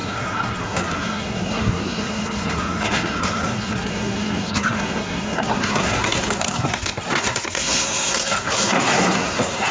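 Excavator's diesel engine running steadily while its bucket pushes over a brick wall. From about five seconds in, bricks and timber crash and clatter down for several seconds.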